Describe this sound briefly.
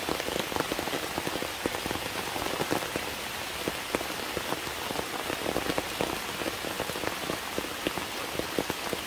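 Heavy rain falling steadily on leaves and rock.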